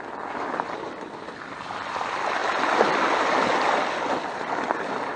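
Fat bike's wide tyres ploughing through a large puddle, water splashing and rushing around the wheels, building to its loudest about two and a half seconds in and then easing off.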